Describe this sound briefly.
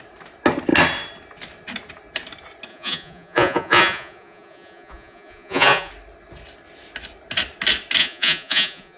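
Irregular sharp metallic clicks and clinks of small milling cutters, collet and hand tools being handled at a bench milling machine while the cutter is changed. The clicks come in scattered clusters.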